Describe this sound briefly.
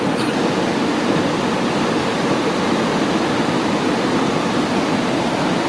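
Steady rushing water noise.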